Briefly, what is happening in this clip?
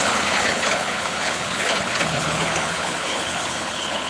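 Deutz-Fahr tractor and McHale F5500 round baler running close by, loud and noisy with a lot of hiss over a low engine hum.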